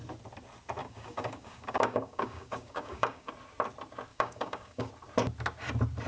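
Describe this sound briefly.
Hands fitting a metal ball-bearing drawer slide and a bar clamp against a plywood cabinet side: irregular clicks, knocks and scrapes of metal and wood, over a low hum.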